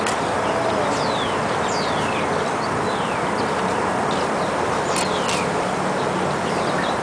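Steady outdoor background noise with a low hum, broken by several short, high chirps that fall in pitch, in two small clusters about two and five seconds in.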